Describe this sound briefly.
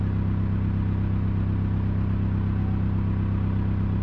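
An engine running steadily at one constant speed, a loud unchanging drone.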